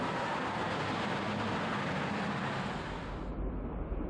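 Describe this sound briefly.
Front-load garbage truck's engine and hydraulics working as its forks lift a dumpster up over the cab.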